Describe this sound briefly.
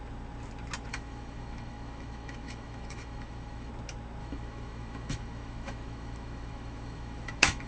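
Plastic snap-fit clips of a Toshiba Satellite C855D laptop's bottom cover being pried loose with a flathead screwdriver. Scattered small clicks.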